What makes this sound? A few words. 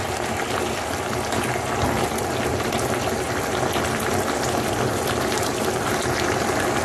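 frying food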